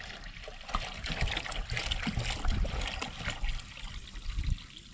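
Water pouring from a plastic jerrycan into a metal cooking pot: a steady trickling, splashing stream into the water already in the pot.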